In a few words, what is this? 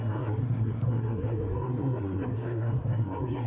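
race car engines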